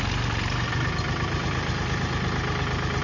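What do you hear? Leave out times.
Sonalika tractor's diesel engine running close by.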